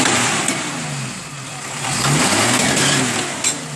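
Off-road jeep's engine revving up and easing off twice as it crawls through a rutted dirt trail, with a few short sharp knocks.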